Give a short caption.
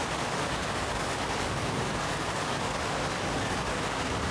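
Heavy rain pouring down steadily, an even hiss with no let-up.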